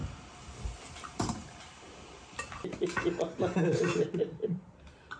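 Dishes and cooking utensils clinking and knocking, with a few sharp knocks and a brief voice-like murmur in the middle.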